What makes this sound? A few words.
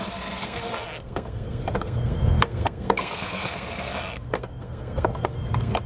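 drill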